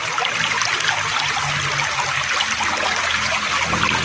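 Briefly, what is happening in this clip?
River water flowing past, a steady rushing and trickling.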